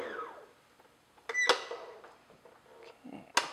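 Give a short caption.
Stand mixer motor running steadily.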